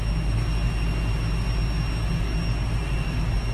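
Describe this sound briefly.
Towbarless pushback tractor's engine running steadily under load while it pushes back an Airbus A320 held by the nose gear, heard from inside the cab, with a steady high whine over the drone.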